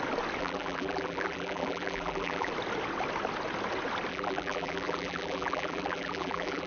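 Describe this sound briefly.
Shallow river flowing steadily over stones, a constant rushing of water. Now and then, faint taps of a knife on a wooden cutting board can be heard as radishes are sliced.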